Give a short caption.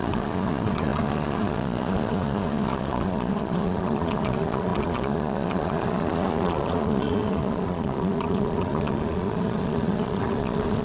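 Xiaomi M365 Pro electric scooter being ridden: a steady motor whine of several tones that drifts slightly in pitch with speed, over continuous road and tyre rumble, with scattered small knocks.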